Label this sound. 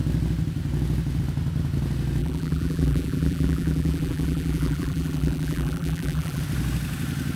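motorcycle exhaust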